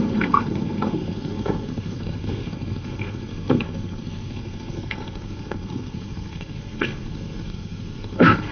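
A few short knocks from a wooden sampan as a man walks barefoot along it, over faint background noise. The loudest knock comes near the end.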